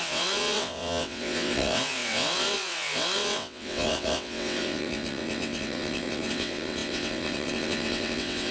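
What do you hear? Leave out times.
Jonsered 2171 two-stroke chainsaw running steadily with the chain out of the wood.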